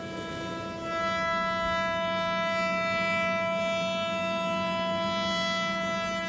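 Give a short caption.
Several ship horns sounding together in long, steady blasts as a salute.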